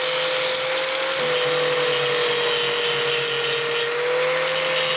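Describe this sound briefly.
Angle grinder grinding down fresh welds on a steel clamp.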